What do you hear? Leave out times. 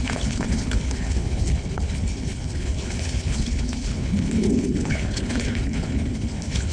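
Outdoor park ambience: a steady low rumble with faint, scattered crackles and ticks.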